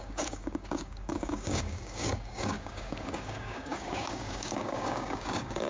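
Packing tape on a cardboard parcel being slit with a folding knife and torn open, with irregular short scrapes and crackles of the cardboard, the sharpest about two and a half seconds in.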